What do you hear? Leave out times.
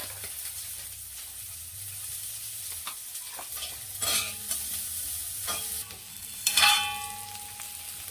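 Onions, scallions and pepper frying in oil in a metal wok, sizzling steadily.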